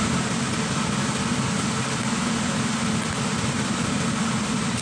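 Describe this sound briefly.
Steady mechanical hum like a running fan, with a few faint clicks.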